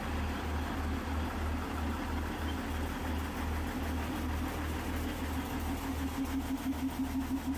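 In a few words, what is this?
diesel locomotive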